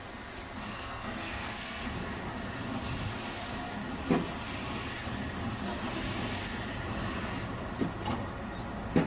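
Hunslet Austerity 0-6-0ST saddle-tank steam locomotive moving slowly over yard tracks with a steady hiss, and a sharp clank about halfway through and three more near the end.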